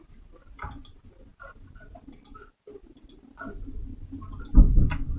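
Computer mouse and keyboard clicks while editing in Blender: scattered single clicks and key presses for Alt+click loop selection and the S and Y scale keys. A louder low bump comes about four and a half seconds in.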